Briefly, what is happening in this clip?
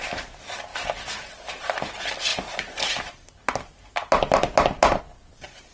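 Metal whisk stirring thick cake batter in a plastic mixing bowl.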